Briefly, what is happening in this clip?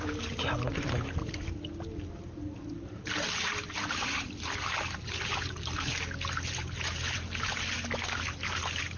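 Hands sloshing and scooping through a shallow muddy puddle, splashing in quick repeated strokes.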